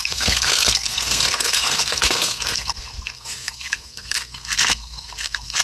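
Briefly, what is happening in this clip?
Fresh ears of corn being husked by hand: green husks tearing and rustling in irregular strips, with crisp snaps as the leaves come off.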